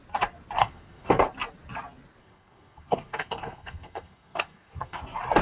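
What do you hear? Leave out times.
Short, irregular scraping strokes of a hobby knife blade on a plastic model part, scraping off mold lines, with a few light knocks from handling.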